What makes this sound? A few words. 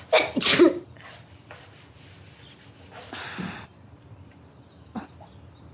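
sneeze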